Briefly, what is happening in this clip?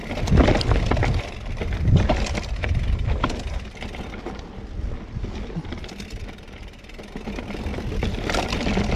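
Scott Spark RC mountain bike riding down a rough rocky trail: tyres rolling and crunching over stones, with frequent knocks and rattles as it hits bumps.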